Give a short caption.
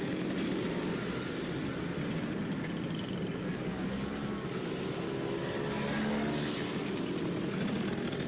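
A long column of Vespa scooters and Simson mopeds riding past close by, one after another. Their small engines, many of them two-strokes, run and rev in a loud, continuous overlapping drone, each engine note rising and falling as it goes by.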